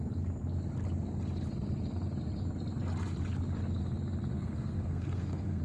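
Steady low drone of a boat engine, running evenly without a break.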